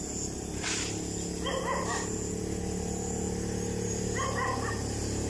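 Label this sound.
rooster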